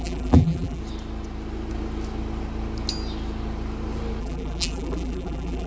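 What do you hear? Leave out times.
Sharp metal clicks from handling a pin terminal and hand crimping pliers.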